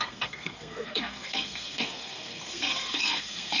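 Chopped onion and garlic sizzling in melted butter in an aluminium wok, with a metal spatula scraping and clicking against the pan at irregular strokes as they are stirred.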